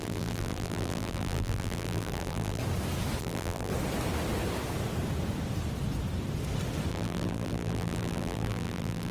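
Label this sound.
ocean waves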